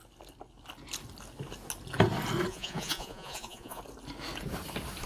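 Close-miked eating sounds: small wet clicks and smacks of lips and chewing as red snapper is picked apart by hand and eaten, with a brief hummed vocal sound about one and a half seconds in.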